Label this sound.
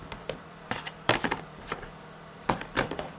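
power plugs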